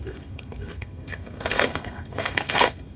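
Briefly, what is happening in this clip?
A plastic-foil potato chip bag crinkling as a hand rummages inside it for chips.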